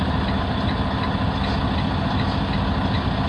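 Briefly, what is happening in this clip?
Truck's diesel engine idling steadily, heard from inside the cab.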